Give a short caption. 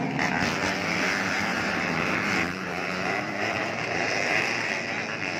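A pack of motocross dirt bikes racing, several engines revving at high revs over one another in a loud, continuous buzz.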